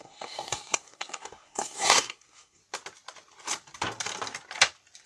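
Action figure's plastic blister and cardboard packaging being handled: irregular crinkling and sharp clicks, with a louder crackling burst about two seconds in.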